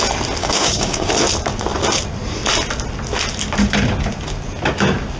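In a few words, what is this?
handling noise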